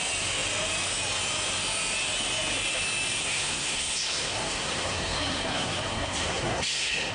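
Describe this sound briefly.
Horizontal form-fill-seal flow-wrapping machine running, packing peanut chikki bars: a steady mechanical clatter and rubbing noise over a low hum.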